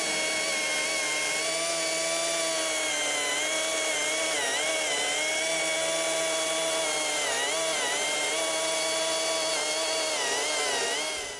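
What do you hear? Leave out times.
Stihl MSA 200 battery-powered chainsaw cutting into a large oak log. Its electric motor and chain make a steady whine whose pitch dips and wavers as the chain loads up in the cut.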